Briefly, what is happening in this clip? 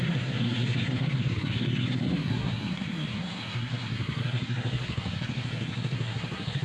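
A small engine running steadily nearby, a low drone with fast even pulsing.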